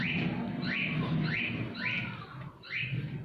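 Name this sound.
animal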